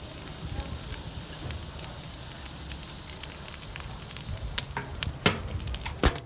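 Hot steel held in tongs hissing and sizzling as water is poured over it to quench it, with a few sharp knocks in the last two seconds.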